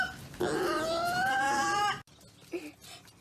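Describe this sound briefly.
A pet pig squealing in two long, wavering cries.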